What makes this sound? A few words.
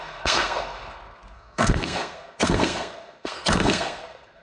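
rifle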